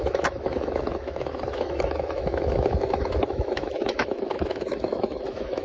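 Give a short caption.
Skateboard wheels rolling over smooth stone tile paving: a steady rolling noise, broken by scattered sharp clicks and knocks from the board.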